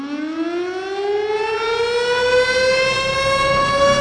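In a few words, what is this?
siren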